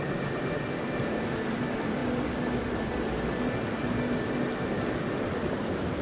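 Steady rushing of a shallow creek riffle, water running over rocks close by.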